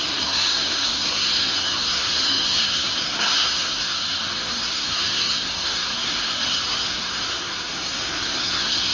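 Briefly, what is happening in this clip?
Loud, steady rushing noise of machinery in a large steel fabrication shop, with a few short metal knocks.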